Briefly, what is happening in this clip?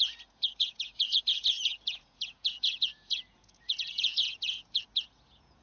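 Small songbirds chirping and twittering rapidly and continuously.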